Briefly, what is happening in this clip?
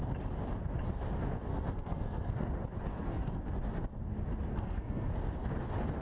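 Steady wind noise on the microphone mixed with an alpine coaster sled's wheels rolling along its metal rails as it runs downhill.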